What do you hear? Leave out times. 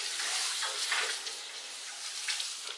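A freshly cast bronze frying pan, still hot from the mould, quenched in a bucket of water.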